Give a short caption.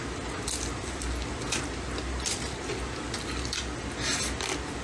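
Close-up eating sounds: chopsticks clicking and scraping against a bowl at irregular moments, with chewing and slurping of stir-fried cured pork. A low steady hum runs underneath.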